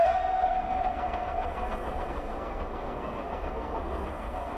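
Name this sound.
steam locomotive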